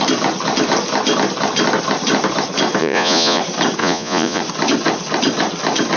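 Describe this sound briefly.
Several small Stuart model steam engines running together off one boiler: a fast, even clatter of exhaust beats and working valve gear and cranks.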